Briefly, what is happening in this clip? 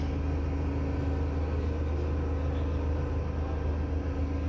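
Aerial cable car running, a steady low rumble with a constant mechanical hum, and a few faint clicks.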